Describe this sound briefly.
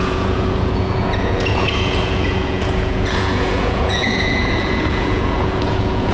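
Badminton rally: sharp racket strikes on the shuttlecock at an irregular pace.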